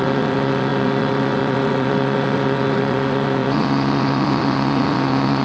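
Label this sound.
jet aircraft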